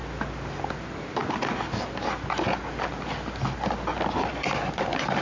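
A small paperboard box being handled and opened: a faint, irregular run of crinkles, scrapes and clicks of the card flap and insert, with one sharper click about three-quarters of the way through.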